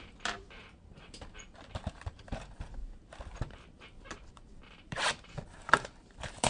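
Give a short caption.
A trading-card box being opened by hand, with cardboard and plastic pack wrappers tearing and crinkling and irregular clicks and taps of handling.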